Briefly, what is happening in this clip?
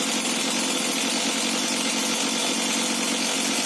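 Stihl MS 170 two-stroke chainsaw cold-started on choke.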